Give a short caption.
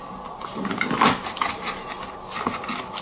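Cardboard packaging and paper inserts being handled as earphones are lifted out of a fold-open card tray.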